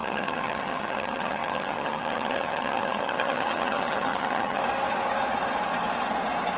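Steady hum of running machinery, even and unchanging, with a few faint steady tones over it and no knocks or changes.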